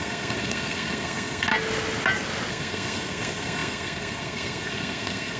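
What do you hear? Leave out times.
Sliced shallots frying in a large aluminium pot, a steady sizzle, while a long metal ladle stirs them.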